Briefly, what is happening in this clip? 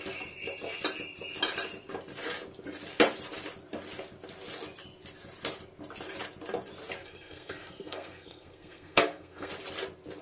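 Hands mixing small whole fish with salt and turmeric in a steel plate: the fish and fingers keep clicking and tapping against the metal.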